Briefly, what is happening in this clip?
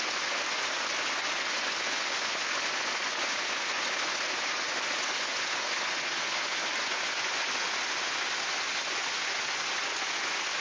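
Heavy rain pouring onto the open surface of a lake: a dense, steady hiss of countless drops hitting the water.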